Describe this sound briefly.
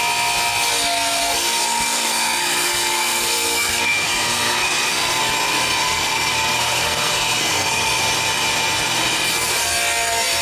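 Table saw ripping a sheet of 1/2-inch pressure-treated plywood: a loud, steady cutting noise with the saw's held whine over it.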